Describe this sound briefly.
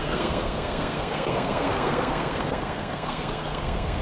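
Gulf surf washing against the granite rocks of a jetty, a steady rush of water with small swells breaking, over a steady low hum.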